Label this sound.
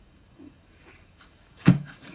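rustling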